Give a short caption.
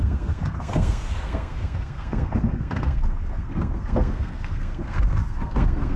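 Wind rumbling on the microphone.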